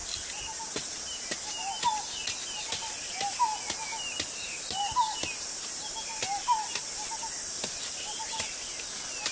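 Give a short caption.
A bamboo pole jabbed again and again into dry earth, giving sharp irregular thuds.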